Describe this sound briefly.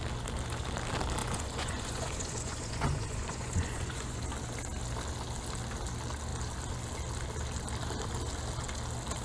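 Bream fillets sizzling in hot oil in a frying pan, a fresh batch just added: a steady frying hiss with a couple of light clicks.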